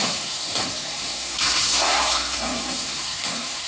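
Egg frying under a chapathi on an iron dosa tawa, sizzling steadily, while a metal spatula presses and scrapes on it. There is a sharp clack about one and a half seconds in.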